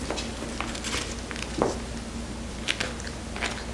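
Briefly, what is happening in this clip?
Puppies scrabbling in and nosing through pellet litter in a plastic tray, giving irregular crunches, rattles and clicks.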